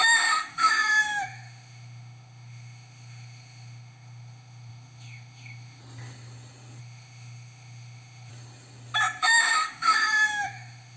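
Crossbred gamecock rooster crowing twice, about nine seconds apart. Each crow is a couple of short notes and then a longer final note that falls away at the end.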